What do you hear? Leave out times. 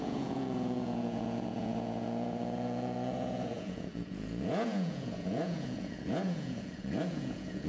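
BMW S1000RR inline-four sportbike engine revved through an Austin Racing CS stubby exhaust can with no dB killer fitted.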